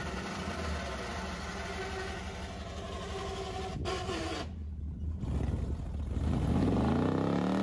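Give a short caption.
Chevrolet squarebody pickup's engine running and revving: the revs rise and fall several times, with abrupt cuts between takes.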